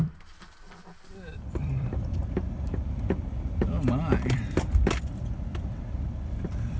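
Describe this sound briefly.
A truck driving slowly in four-wheel drive over a rough, rocky dirt track, heard from inside: a steady low engine and road rumble with scattered knocks and rattles from the bumps.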